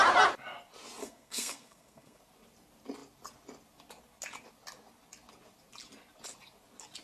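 A loud stretch of voices cuts off about half a second in. After that: close-up eating sounds, with noodles slurped up through the lips and soft wet chewing smacks and clicks from two people eating.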